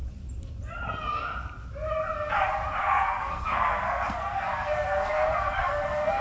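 A pack of beagles baying in chorus as they run a rabbit's scent trail. A few voices start about half a second in, and more dogs join about one and a half seconds in, giving a continuous overlapping chorus.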